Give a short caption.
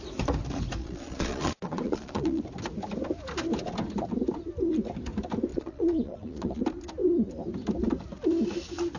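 Racing pigeons cooing in a loft: a continuous low, wavering cooing.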